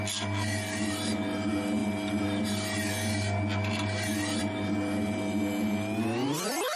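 Electric sharpening machine's motor humming steadily while the chipped edge of a Baccarat Damashiro Damascus knife is ground on the spinning wheel, with light rasping of steel against the wheel. Near the end the hum sweeps sharply upward in pitch.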